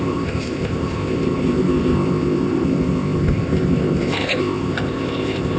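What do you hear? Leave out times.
Chairlift terminal machinery running with a steady hum that holds a few constant tones, heard at the loading point.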